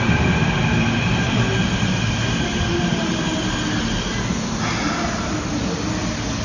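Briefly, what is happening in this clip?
Keikyu 1500 series electric train with a Mitsubishi IGBT VVVF inverter arriving and braking to a stop: the inverter whines with steady high tones and a tone that falls in pitch as the train slows, over the rumble of wheels on rail.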